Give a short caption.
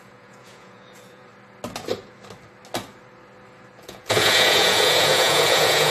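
Magic Bullet blender: a few plastic knocks as the cup is set on its base.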